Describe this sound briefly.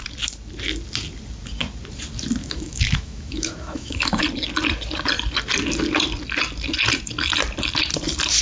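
Close-miked chewing of thick, saucy oven-baked spaghetti, with many short wet mouth clicks.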